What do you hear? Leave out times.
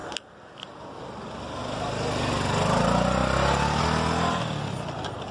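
A motor vehicle passing close by.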